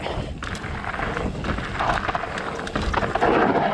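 Ibis Ripley 29er mountain bike rolling fast down a loose gravel trail: tyres crunching over gravel with frequent small knocks and rattles from the bike, and wind on the microphone. It gets louder near the end as the rear tyre slides with no grip on the loose surface.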